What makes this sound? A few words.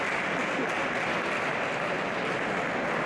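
applause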